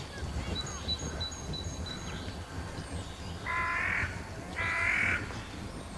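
A bird calling twice, about a second apart, each call about half a second long, three and a half and four and a half seconds in. Earlier comes a quick run of five short high chirps, all over a steady low rumble.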